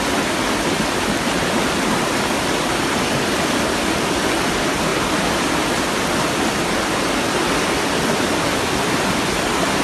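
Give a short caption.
A steady rushing hiss, like distant flowing water or wind.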